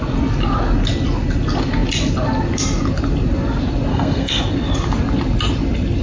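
A few faint, sharp clicks and light taps over a low steady room hum, the loudest a little past two thirds of the way through.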